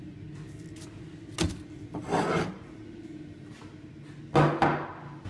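Two knocks, each followed by a short scrape, from things being handled on a wooden desk.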